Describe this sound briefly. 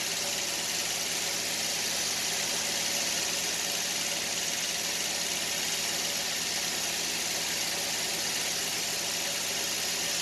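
Sawmill engine running steadily.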